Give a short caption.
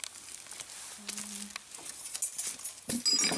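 Light metallic clinks and handling noises as bolts are started finger-tight into a Land Rover front-axle swivel housing over its paper gasket.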